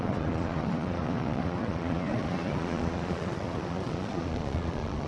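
Steady rushing wash of ocean surf breaking on a sandy beach, with some wind on the microphone.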